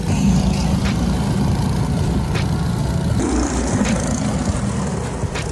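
Walk-behind gas snowblower's small engine running steadily as it is pushed through snow. About three seconds in, the sound changes abruptly to a different engine noise.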